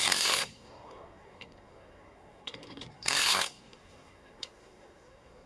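Makita DTW190Z 18 V cordless impact wrench hammering on a car's wheel bolt. It stops about 0.4 s in, then gives one short burst about three seconds in, with a few small clicks between.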